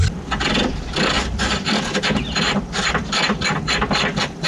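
Metal clicking and scraping in quick, irregular bursts, several a second, as a tubular rose-joint wishbone is handled and worked into its mounting brackets on the car's front subframe.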